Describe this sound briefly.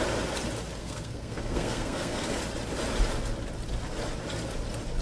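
Rain pattering on a bedroom window, heard from inside, with a steady hiss and repeated brief swells.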